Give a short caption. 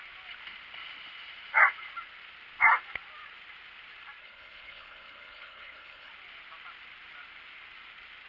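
Waterfowl honking.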